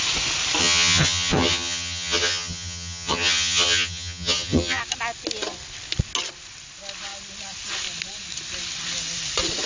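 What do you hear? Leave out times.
A metal spoon clanking and scraping against a large metal wok as duck pieces are stir-fried, with a frying sizzle.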